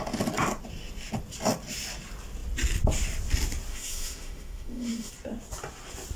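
Scissors cutting through thin bag material, fairly quiet: scattered snips and crinkles.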